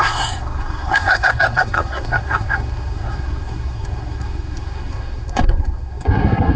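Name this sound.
vehicle engine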